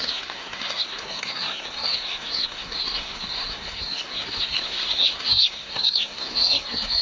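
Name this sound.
chick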